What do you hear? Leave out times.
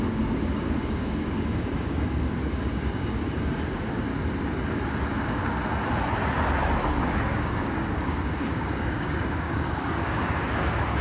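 Freight train rolling past: a steady rumble of wheels on rail.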